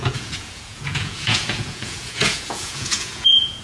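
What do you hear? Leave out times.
A series of knocks and clatters.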